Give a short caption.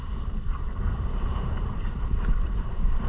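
Outboard motor of a small fishing boat running steadily under way, mixed with wind on the microphone and water rushing past the hull. A few brief sharp knocks sound over it.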